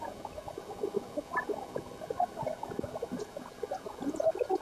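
Soft, irregular rustling and handling of a cherry-fabric abaya as it is lifted and laid out on a counter, a little busier near the end.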